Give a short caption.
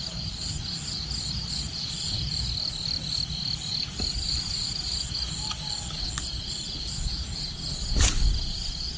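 Insects chirping in a steady, rapidly pulsing high trill, with a low rumble underneath.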